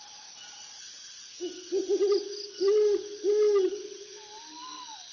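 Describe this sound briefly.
Owl hooting.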